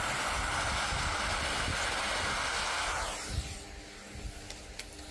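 Vacuum cleaner running with a crevice nozzle, sucking carbon-fibre dust and debris out of a freshly drilled mounting hole in a carbon-fibre roof; it stops about three and a half seconds in, followed by a few light clicks.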